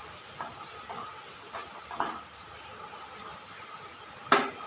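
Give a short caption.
Metal spoon stirring in an aluminium kadai, scraping and knocking against the pan a few times.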